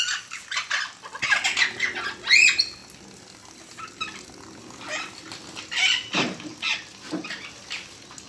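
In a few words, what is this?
parrot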